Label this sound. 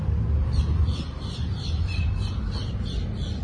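bird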